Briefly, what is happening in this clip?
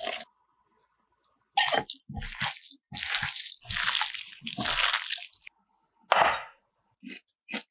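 A run of close-up food-preparation sounds with short gaps between them: crunchy knife cuts through a head of cabbage, and hot oil sizzling as it is poured over chili flakes and sesame seeds.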